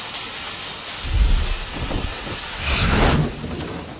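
Steady hissing noise with two deep rumbling booms, one just over a second in and one about three seconds in.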